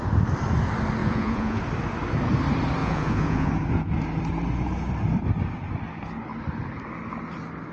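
Road traffic going by: a motor vehicle passes close, its engine hum fading away over the last few seconds.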